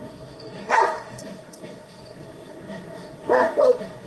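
A boxer barking at a fence: one loud bark about a second in, then two quick barks near the end. The barking is constant, all day long.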